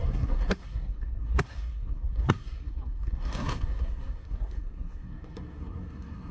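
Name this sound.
shotgun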